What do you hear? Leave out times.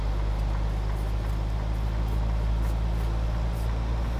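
Semi-truck diesel engine running at low revs with a steady low note while the tractor-trailer reverses slowly into a dock, heard from inside the cab.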